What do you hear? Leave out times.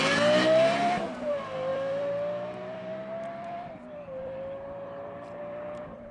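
Lexus LFA's V10 engine accelerating hard, its pitch climbing fast.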